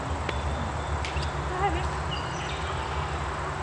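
Short bird calls, a few high chirps and one wavering call about two seconds in, over a low steady rumble.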